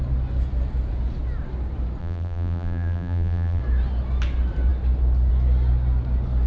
Bitan, Xindian Dist., New Taipei City - Holiday and Visitor
Holiday and Visitor
Xindian District, New Taipei City, Taiwan, 25 July 2015